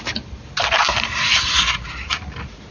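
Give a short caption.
Handling sounds from a plastic scale-model truck frame being picked up and moved over a cutting mat: a few small clicks and two short stretches of scraping and rustling.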